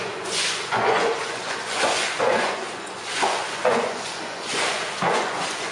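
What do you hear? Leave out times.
A bucket being scooped across a flooded tiled floor and emptied out, again and again: repeated splashes of water and scrapes of the bucket on the tiles.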